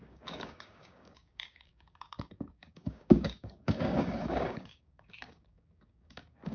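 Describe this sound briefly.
Plastic wrap and album packaging crinkling and rustling as they are handled and opened, with scattered taps and clicks.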